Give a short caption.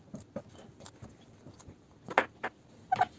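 A tape measure and pencil being handled against a board while measuring and marking.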